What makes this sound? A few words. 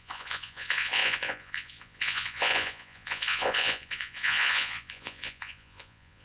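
candy cutting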